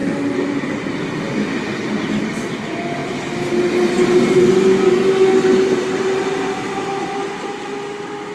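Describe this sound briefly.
Double-deck V-set intercity electric train departing and accelerating past.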